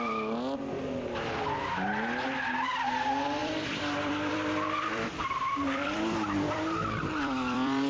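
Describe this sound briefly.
BMW E36 3 Series cars drifting, the engine revs climbing and falling again and again as the rear tyres spin and squeal.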